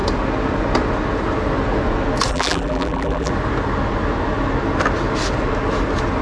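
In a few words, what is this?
power tool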